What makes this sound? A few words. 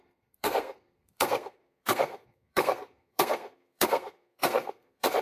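pistol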